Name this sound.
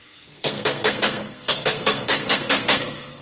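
hammering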